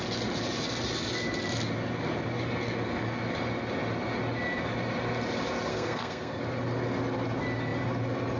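Shrimp trawler's engine and net-hauling machinery running steadily, a constant low hum, as the loaded trawl bag is lifted aboard. Brief high squeaks come about every three seconds.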